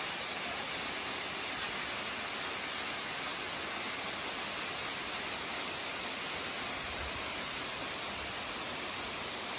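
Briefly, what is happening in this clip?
Steady rushing of a tall waterfall pouring down a rock face into a pool, an even wash of falling water.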